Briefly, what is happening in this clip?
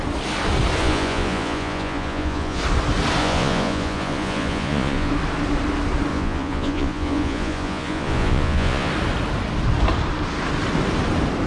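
Wind rushing over the microphone during a bike ride.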